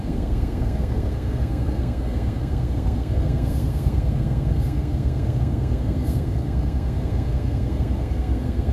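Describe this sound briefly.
Car driving along a road: steady low rumble of engine and tyre noise, unbroken throughout.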